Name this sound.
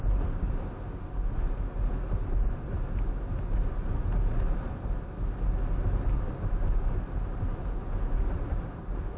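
car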